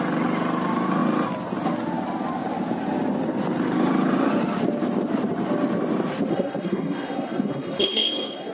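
Motorcycle running as it rides along, a steady engine-and-road noise, with a brief horn toot near the end.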